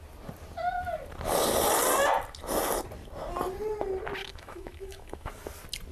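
Person slurping a mouthful of hot thukpa noodle soup, a loud slurp lasting about a second with a shorter one right after, then chewing with a soft closed-mouth "mm" hum.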